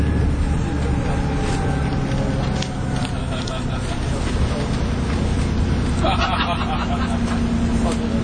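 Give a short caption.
Alexander Dennis Enviro400 MMC double-decker bus (E40D chassis) running along the road, heard from inside the passenger saloon: a steady low engine and road rumble with tyre noise. Faint whines rise in pitch as the bus picks up speed.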